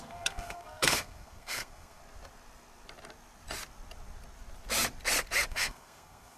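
Several short rubbing and scraping knocks from a cordless drill-driver and hands working the sheet-metal patch over a car's door-mirror hole. They are spread out at first and bunch together about five seconds in, over a low rumble that fades near the end.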